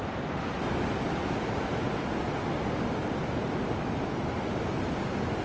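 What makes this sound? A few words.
surf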